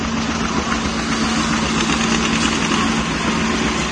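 Vintage tractor engines idling, with a steady hum throughout.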